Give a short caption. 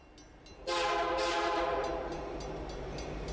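Locomotive air horn sounding.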